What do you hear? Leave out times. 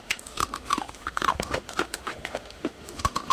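Close-miked, crisp snapping bites and crunching as hard pinkish-red bars are bitten and chewed, many sharp cracks in quick runs with brief pauses between bites.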